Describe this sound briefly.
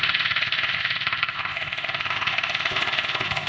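A two-wheel hand tractor's single-cylinder diesel engine runs steadily while pulling a plough through a rice field. It gives a constant low drone with a steady high whine over it.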